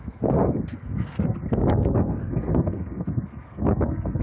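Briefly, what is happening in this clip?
Wind buffeting the microphone, a loud, uneven low rumble that swells and drops, with scattered small clicks and knocks from handling the wiring and the wire fan grille.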